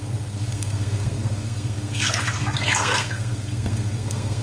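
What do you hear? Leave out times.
Water poured from a cup into a nonstick pan of sugar, splashing in three short pours.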